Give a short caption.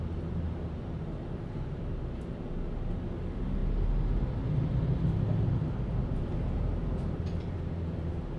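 MAN Lion's City Ü (A20) city bus running under way.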